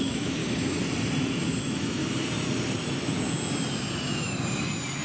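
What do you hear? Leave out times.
Modified pulling tractor's engine running under load as it drags the weight-transfer sled.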